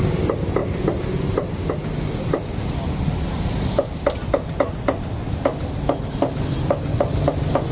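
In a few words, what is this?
cooking utensils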